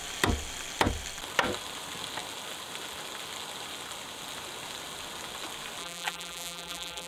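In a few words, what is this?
striking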